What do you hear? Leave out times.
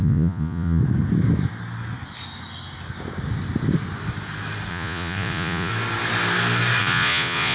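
A car driving past on the street.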